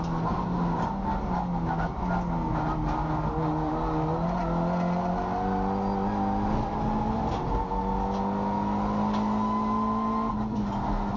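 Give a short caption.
Turbocharged Volkswagen Polo race car's engine at racing pace, heard from inside the stripped cabin.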